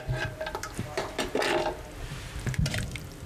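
Steel ladle knocking and scraping against the inside of a clay pot while mutton gravy is scooped out, with several sharp clicks and a short splash of liquid about one and a half seconds in.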